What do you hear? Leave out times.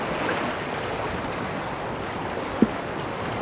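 Wind gusting over a rocky sea shore.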